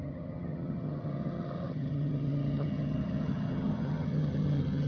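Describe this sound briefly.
Road vehicles passing at a mountain bend. A vehicle towing a boat trailer goes by with a heavy low rumble that peaks and fades.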